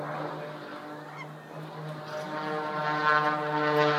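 Propeller engine of an aerobatic plane droning overhead with a steady buzzing pitch, growing louder over the last few seconds as it comes closer.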